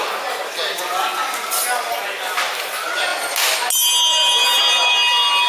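A ringing match-start signal sounds about three and a half seconds in and holds steady for about two seconds, over a crowd talking.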